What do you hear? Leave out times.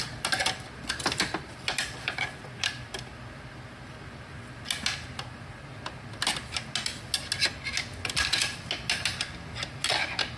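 Irregular metal clicks and scrapes as a heavy snap ring is pried out of a Toyota AB60E automatic transmission case with a pick.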